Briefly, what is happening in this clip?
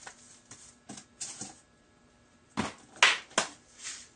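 Books being handled on a wooden shelf: pulled out and slid back, with paper pages riffled. It comes as a series of short rustles and light knocks.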